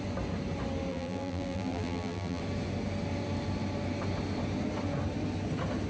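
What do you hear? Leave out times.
SANY hydraulic excavator's diesel engine running steadily under load while its steel bucket digs into rocky soil, with repeated sharp knocks and scrapes of the bucket against rock and earth.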